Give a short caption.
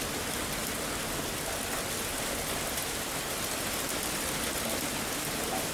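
Heavy rain falling steadily, a dense even hiss of drops hitting surfaces, with fine individual drop ticks.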